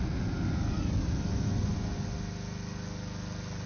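Small petrol engine of a hot-air balloon inflator fan running steadily, with the rush of the fan's air, a little louder in the first two seconds.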